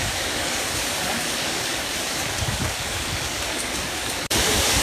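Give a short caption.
Hurricane-force wind and heavy rain in a hurricane's eyewall: a steady rush of noise.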